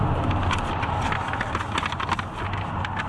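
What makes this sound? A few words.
car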